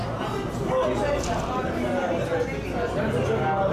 Kallidromiou road, Athen - street cafe ambience
friendly cafe in Kallidromiou road, on a Saturday early afternoon. 2nd visit here, for a greek coffee.
(Sony PCM D50)